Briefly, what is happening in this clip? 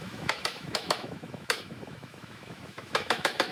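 A mallet knocking on a wooden bed-frame rail in quick runs of several taps, again and again, driving glued tenon joints home.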